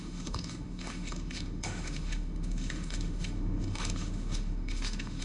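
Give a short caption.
Metal potato masher mashing soft chayote flesh in a glass bowl: irregular wet squishing strokes with occasional clinks of the masher against the glass, over a steady low hum.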